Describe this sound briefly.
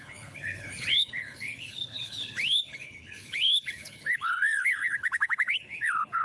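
White-rumped shama singing: a varied run of loud whistles and slurred notes, broken by quick repeated notes and harsh rattling chatter calls.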